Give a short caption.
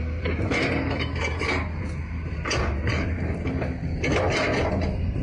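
Toy remote-control excavator's electric motors running as the arm and bucket move, over a steady low hum.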